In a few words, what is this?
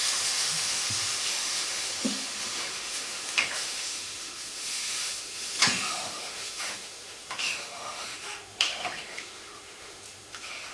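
frying pan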